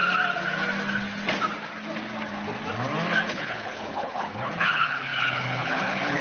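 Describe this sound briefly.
Banger-racing cars with their engines running and revving and tyres skidding, with a couple of sharp knocks as the cars bump into each other.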